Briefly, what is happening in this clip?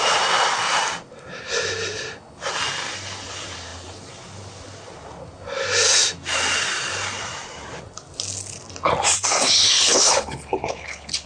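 Close-miked eating of kimchi stew.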